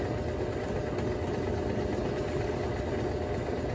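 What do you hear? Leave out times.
Electrolux Turbo Economia top-loading washing machine running mid-cycle.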